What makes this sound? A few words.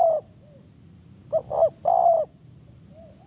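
dove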